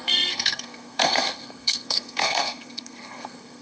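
A shot-timer beep, then a Beretta 92X open-division race pistol firing a pair of quick shots, a pause of about a second for a reload, and a second pair: a two-reload-two drill.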